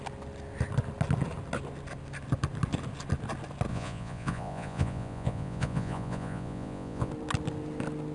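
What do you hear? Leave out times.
Soccer ball struck hard against a wall and caught again and again: a run of sharp thuds from the kick.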